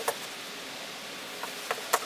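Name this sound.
taps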